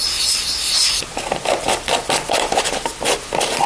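A cloth rubbing over a stained pine screwdriver handle for about a second, then a run of light taps and clicks from handling.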